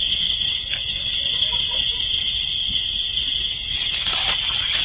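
Steady chorus of night insects such as crickets trilling, with faint rustling near the end.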